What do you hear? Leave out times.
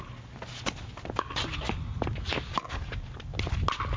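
Pickleball paddles striking a hollow plastic pickleball in a doubles rally.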